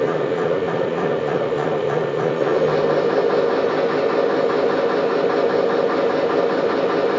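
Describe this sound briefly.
ST05G-CNC gamma-type Stirling engine running on a dynamometer test stand: a steady, rapid mechanical clatter from the running engine, getting gradually louder, with a steady high-pitched whine alongside.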